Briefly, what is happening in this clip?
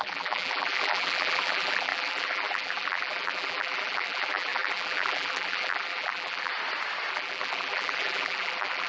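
A large audience applauding.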